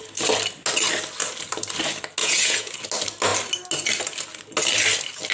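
A metal spoon scraping and clanking against a metal pan in repeated strokes as crab pieces are stirred in a thick masala.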